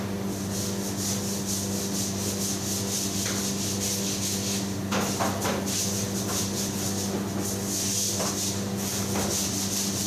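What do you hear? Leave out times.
A bristle broom sweeping a tiled floor in short, repeated scratchy strokes.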